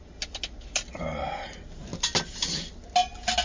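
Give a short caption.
Stainless steel camping pot and the utensils in it clinking and knocking as they are handled.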